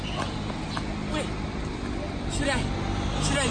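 Steady low outdoor background rumble with faint voices in it; a voice starts speaking near the end.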